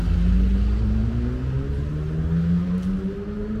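A small hatchback car driving past close by, its engine note climbing steadily as it accelerates away, over a low road rumble.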